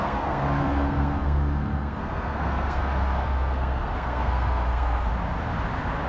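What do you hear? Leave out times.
Road traffic: cars passing on the street alongside.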